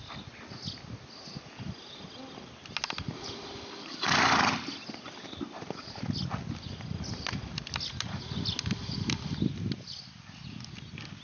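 A stallion's hooves thudding on sand as it moves in a circle on a lunge line, with a few sharp clicks. About four and a half seconds in comes one loud, rough half-second burst of noise.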